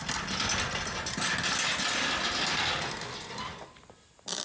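Rapid metallic ratcheting clicks from a homemade pipe hoist being worked by hand, fading away after about three and a half seconds. Near the end a loud steady hiss starts abruptly.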